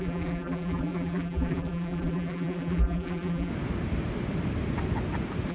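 Steady noise of ocean surf and wind blowing on the microphone, with a few short high chirps about four and a half seconds in.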